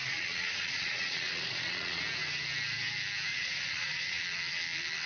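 Upgraded Nautilus Clickr 148 rear mountain-bike hub freewheeling as the wheel spins and the freehub body is held: the pawls ratchet so fast that the clicks merge into one steady, even buzz, the 'wasp' (tawon) freehub sound the upgrade is meant to give.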